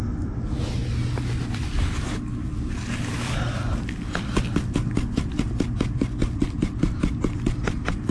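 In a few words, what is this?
gold pan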